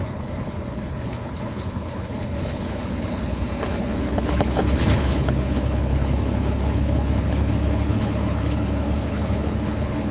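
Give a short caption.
On-board sound of a 2007 MCI D4500CL coach's Caterpillar C13 ACERT diesel engine running under way, heard from inside the bus.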